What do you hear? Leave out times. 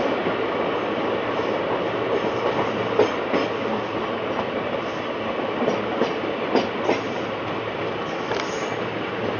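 Express train's passenger coach running at speed, heard from the doorway: a continuous rumble and rush of wheels on rail.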